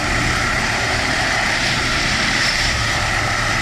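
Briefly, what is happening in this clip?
Railway ballast tamping machine working the track.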